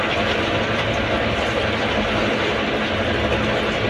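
Steady hiss of background noise with a low rumble underneath, unchanging throughout.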